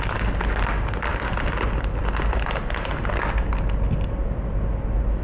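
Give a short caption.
A small plastic bag of googly eyes crinkling and rustling as fingers rummage in it, with many small clicks.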